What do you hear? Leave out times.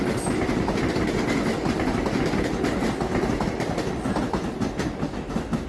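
New York City subway 4 train of R142-family cars pulling out of an elevated station.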